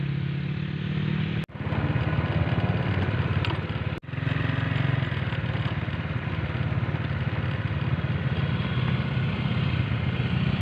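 Small underbone motorcycle engines running steadily as a convoy rides off at low speed, with road and wind noise. The sound drops out for an instant twice, about one and a half and four seconds in.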